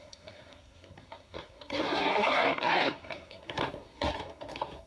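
Zipper on a fabric carrying bag being pulled: one long rasping zip of about a second, starting about two seconds in. Then come a few sharp knocks and a shorter burst of rustling near the end.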